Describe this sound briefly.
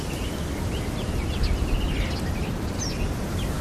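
Outdoor ambience: a steady low rumble with scattered bird chirps.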